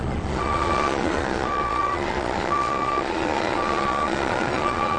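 Backup alarm of a Caterpillar D8N bulldozer beeping, one steady pitched beep about every second, five times, over the machine's running noise. A brief low rumble comes just before the beeping starts.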